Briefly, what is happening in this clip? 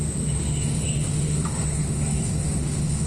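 Outdoor ambience: a steady low hum under a constant high-pitched whine, with scattered short calls of birds, among them clucking fowl.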